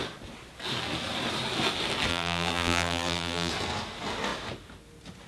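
Carpet wall trimmer pushed along the skirting, its blade slicing through the carpet edge with a steady cutting noise. The cut starts about a second in and stops just before the five-second mark.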